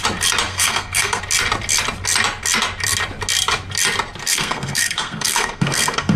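Hand ratchet clicking steadily, about four or five clicks a second, as it backs out the rear engine mount bolt.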